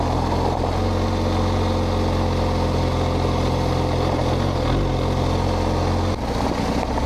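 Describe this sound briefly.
Motorcycle engine running at a steady low speed on a gravel road.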